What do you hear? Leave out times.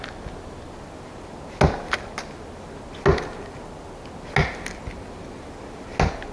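Custom-made axe chopping into a log.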